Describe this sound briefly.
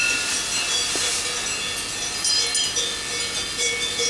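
Cowbells on grazing cattle clinking and ringing irregularly, several bells of different pitches sounding at once.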